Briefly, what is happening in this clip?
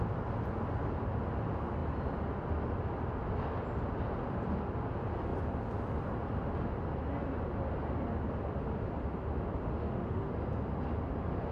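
DD51 diesel-hydraulic locomotive hauling a freight train.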